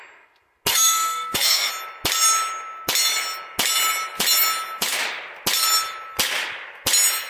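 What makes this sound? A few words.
pistol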